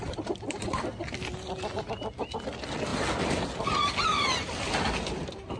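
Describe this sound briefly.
Chickens clucking and calling.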